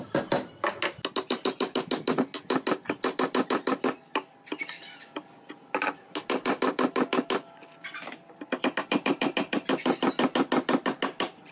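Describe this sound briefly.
Steel claw hammer driving nails into a joint between tree-branch logs.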